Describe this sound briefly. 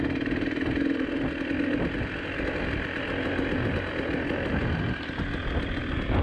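Vehicle engine pulling steadily at low speed over a rough, rutted track, with irregular knocks and rattles from the bumps.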